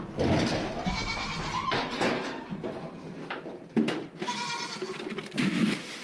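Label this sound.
goat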